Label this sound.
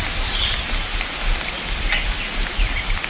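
bird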